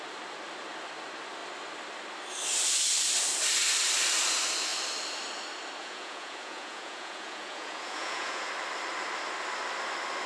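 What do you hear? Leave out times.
JR Shikoku 1000 series diesel railcar at a platform.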